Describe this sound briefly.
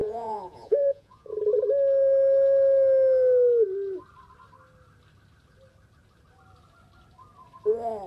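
Puter pelung (Barbary-type collared dove) cooing.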